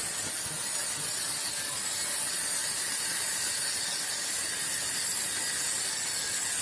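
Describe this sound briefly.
Angle grinder with a new 1 mm abrasive cut-off disc cutting through thin sheet steel: a steady, high-pitched grinding hiss.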